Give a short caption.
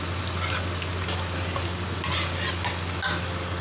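Ground meat and mushroom sauce simmering and sizzling in a stainless steel wok as it is reduced to thicken, while a metal spatula stirs through it. A few sharp clinks of the spatula against the wok.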